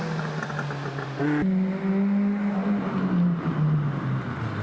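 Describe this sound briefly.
Rally car engines revving hard and dropping back again and again as the cars accelerate, shift and brake through tight corners, with tyres squealing at times.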